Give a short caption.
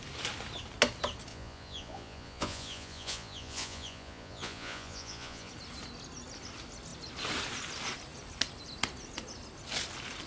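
Blade chopping into the branches of an old lychee tree.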